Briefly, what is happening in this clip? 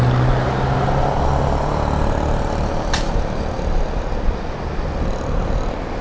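Honda motorcycle running under way in city traffic, its engine hum mixed with wind and road noise on the camera microphone.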